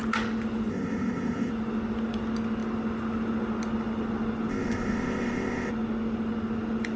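A few sharp plastic clicks in the first half-second as a TI-83 Plus graphing calculator's case is handled, then a steady low hum with a few faint clicks of its keys being pressed.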